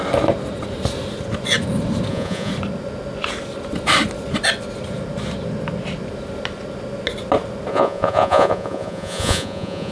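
Vinyl Funko Pop figures and a clear plastic stand handled on a desk: scattered soft clicks and taps as they are picked up, turned and set down, with a quick cluster of taps about seven and a half to eight and a half seconds in. A faint steady hum sits underneath.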